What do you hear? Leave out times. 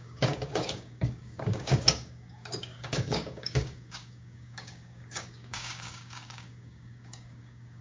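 Dillon RL550B progressive reloading press being cycled steadily while loading .223 cartridges: irregular metallic clacks and clinks from the handle strokes and brass cases.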